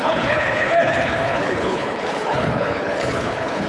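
A basketball bounced on the hardwood gym floor at the free-throw line as the shooter settles before her shot, over a steady murmur of crowd voices in the gym.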